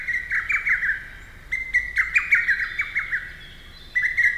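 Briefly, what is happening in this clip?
Lesser cuckoo singing.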